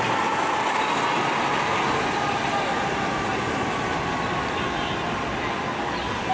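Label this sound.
siren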